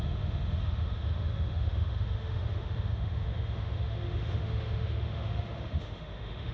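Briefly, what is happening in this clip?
Canadian National double-stack intermodal freight train rolling past, steel wheels on rail.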